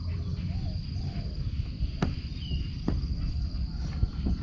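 Insects in the surrounding vegetation keep up a steady high-pitched drone, over a low rumble on the microphone. Two sharp clicks come near the middle, with a brief chirp between them.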